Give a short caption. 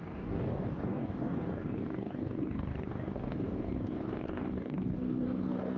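Bell CH-146 Griffon helicopter flying past overhead, its rotor and turbine sound steady and loud.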